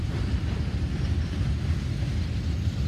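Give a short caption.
Steady rumble of a passenger train running along the track, heard from inside the carriage: wheel and rail noise with a low drone, even in level throughout.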